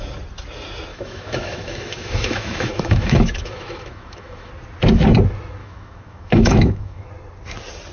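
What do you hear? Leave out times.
Starter cranking a 1978 Chevrolet truck's 350 small-block V8 on a cold start after months of sitting.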